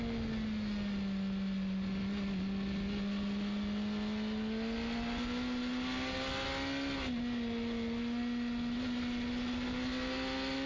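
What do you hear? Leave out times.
Sport motorcycle engine pulling hard at racing pace on track.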